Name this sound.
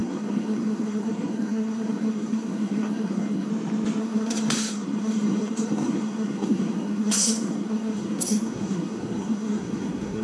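sheet metal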